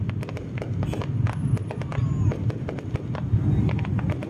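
Aerial fireworks display: shells bursting overhead in quick, irregular bangs and crackles, several a second.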